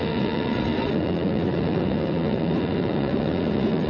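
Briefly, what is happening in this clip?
Formula Sheane single-seater's engine at racing speed, heard from on board.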